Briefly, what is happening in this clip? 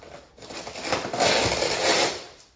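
Clear packing tape being peeled off a styrofoam packing shell in two long, crackling tearing pulls.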